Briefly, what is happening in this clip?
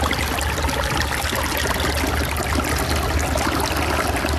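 Shallow, clear mountain creek flowing and trickling over rocks and stones, heard close at water level as a steady babble.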